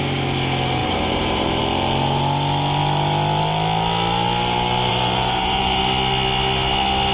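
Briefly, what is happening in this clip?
Suzuki SV650's V-twin engine heard on board at racing speed, revving up and down.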